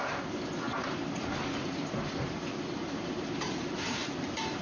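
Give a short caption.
Thinly sliced onions sizzling steadily as they fry in oil in a cooking pot, with a few short knocks and scrapes.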